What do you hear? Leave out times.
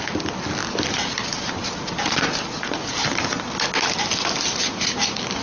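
A sheet of white paper being folded and creased by hand: irregular crinkling and rustling, with scattered sharp crackles as the folds are pressed down.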